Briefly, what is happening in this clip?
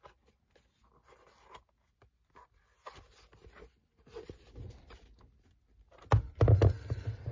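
Large hollow plastic Lego Galidor module being handled and pulled apart: scattered light clicks and scrapes of plastic.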